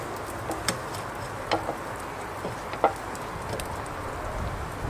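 Tomato sauce reducing on a hot wood-fired brasero: a faint steady sizzle with a few scattered pops and crackles.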